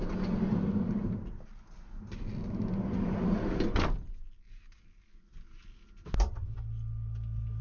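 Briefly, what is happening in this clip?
Door sounds.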